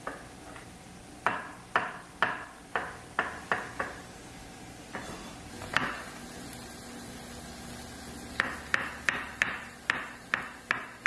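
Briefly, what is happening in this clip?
Chef's knife chopping brown mushrooms on a wooden cutting board.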